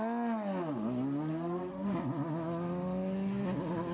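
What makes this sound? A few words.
rally car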